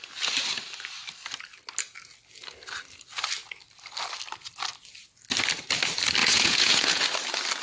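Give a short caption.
Paper fast-food bag and burger wrappers crinkling and tearing in repeated bursts as the meal is unpacked.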